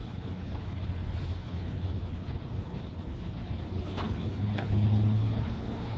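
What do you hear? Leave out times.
Car engine and road noise heard from inside the cabin while driving.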